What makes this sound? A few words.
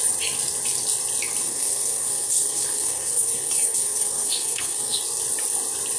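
running water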